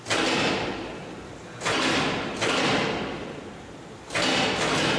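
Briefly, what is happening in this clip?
Machine-tool spindle's tool clamp being worked with a flexible bar.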